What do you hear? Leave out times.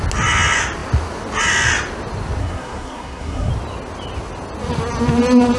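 Honeybees buzzing in short on-and-off hums around a hive being raided.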